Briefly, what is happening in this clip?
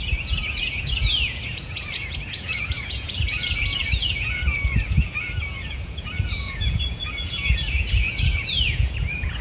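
Several songbirds chirping and trilling in overlapping calls, with quick downward whistles here and there, over a gusty low rumble of wind on the microphone.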